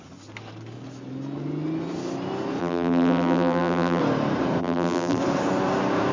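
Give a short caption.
2002 Chrysler Sebring's 2.7-litre V6 pulling the car up to speed.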